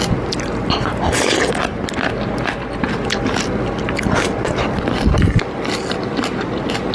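Close-up eating sounds: chewing and crunching of pickled Thai eggplant (cà pháo) with rice and soup, made up of many short crisp crackles and a few denser crunches. Small clicks of a metal spoon against the bowl are mixed in.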